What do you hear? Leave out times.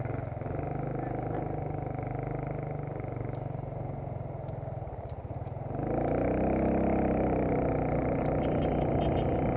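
Motorcycle engine running in moving street traffic, with a steady low rumble.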